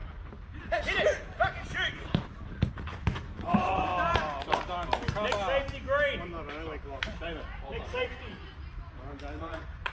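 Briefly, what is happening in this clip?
Footballers shouting and calling to each other during play, with sharp thuds of a football being kicked and struck.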